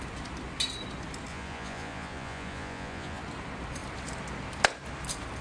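Hydraulic pull-out test rig on a bonded rebar anchor under load: steady low background rumble with one sharp, loud metallic crack about four and a half seconds in, and a faint click near the start.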